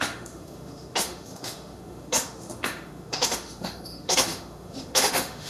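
Nearly empty plastic squeeze bottle of acrylic paint being squeezed, giving faint, irregular pops and clicks as air and the last of the paint sputter out of the nozzle.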